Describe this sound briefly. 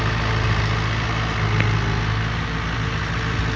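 Fiat tractor's diesel engine running steadily and gradually fading as the tractor moves away across the field.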